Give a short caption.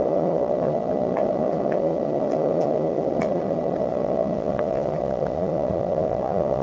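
Hurricane wind blowing hard against the building, a steady loud rushing noise heard from inside a room.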